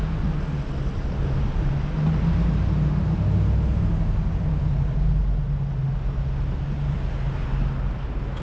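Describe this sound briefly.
Road traffic.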